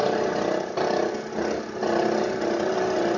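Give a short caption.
BMW E92 328i inline-six engine idling with a rattle from the belt-driven accessories, which the owner traced to a failing alternator.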